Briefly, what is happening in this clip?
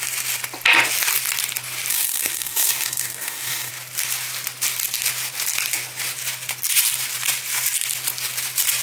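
Black plastic bin bag crinkling and rustling as hands fold and handle it.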